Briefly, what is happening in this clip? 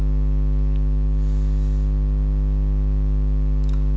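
Steady electrical mains hum, a low buzz made of many evenly spaced tones, with a handful of faint computer-mouse clicks as options are picked from drop-down menus.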